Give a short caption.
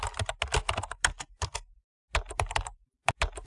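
Typing on a computer keyboard: quick runs of key clicks in several bursts with short pauses between them, ending with a single keystroke.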